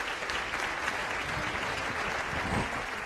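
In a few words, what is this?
audience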